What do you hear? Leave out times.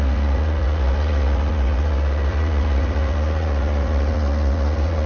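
A heavy engine running steadily.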